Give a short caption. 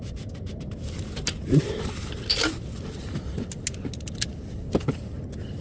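Scattered short metallic clicks and scrapes from a hand tool working on a generator's cable terminal, over a steady low background hum.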